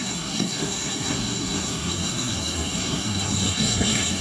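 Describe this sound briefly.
Steady hiss of a lit gas canister camp stove burning.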